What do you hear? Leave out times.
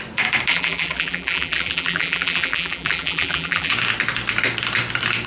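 Fast, continuous typing on an OTD 360C mechanical keyboard: vintage Cherry MX Clear tactile switches, lubed, on a top-mounted aluminum plate with no foam, under GMK keycaps.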